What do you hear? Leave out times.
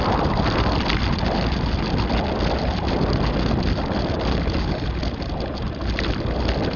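Mountain bike riding fast downhill over packed snow, its tyres and frame rumbling, with wind buffeting the camera's microphone. The noise stays steady and loud throughout.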